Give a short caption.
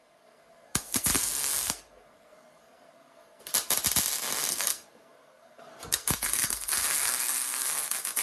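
Wire-feed welder arc crackling in four bursts, welding a nut onto the back of a steel mounting plate.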